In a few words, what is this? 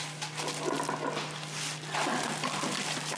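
padded envelope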